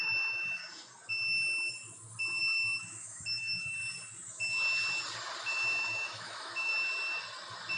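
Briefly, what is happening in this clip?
Hot air rework station blowing with a steady hiss.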